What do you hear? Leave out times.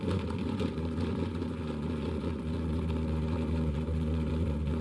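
Cammed Chevrolet Silverado V8 (Brian Tooley Racing stage 4 cam, long-tube headers, 3-inch true duals with X-pipe and Black Widow Venom 250 mufflers) on a cold start.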